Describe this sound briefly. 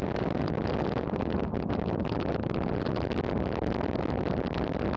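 Wind rushing over an action camera's microphone and bicycle tyres rumbling on a gravel track, with small knocks and rattles over the bumps, as the bike coasts downhill at about 22 km/h without pedalling.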